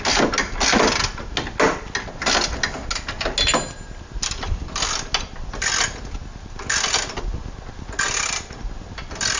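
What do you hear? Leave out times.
Socket ratchet clicking in short runs as the 10 mm bolts holding a Toyota Corolla hood latch are backed out.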